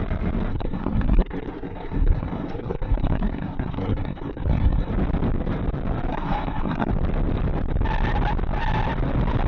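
Loud, steady driving noise of a car, road and wind rumble picked up by a cheap dashcam microphone, with a few short higher tones about two-thirds of the way through.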